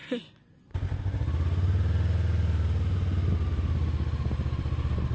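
A motorbike engine running steadily close by, a low hum with a fast, even pulse, cutting in abruptly about a second in.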